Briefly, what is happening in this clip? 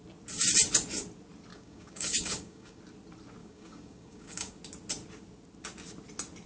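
A person slurping ramen noodles.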